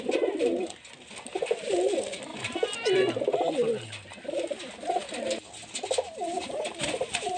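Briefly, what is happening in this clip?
A flock of Murshidabad giribaz high-flyer pigeons cooing, many calls overlapping without pause, with scattered short clicks among them.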